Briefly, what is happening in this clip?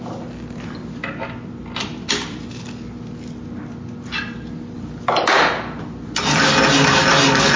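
Jefferson power hacksaw cutting through metal bar stock. A few light clicks come as the bar is set.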